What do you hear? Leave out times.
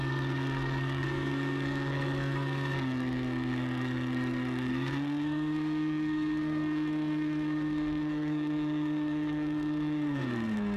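FPV RC plane's motor and propeller running close to the onboard microphone: a loud, steady pitched drone.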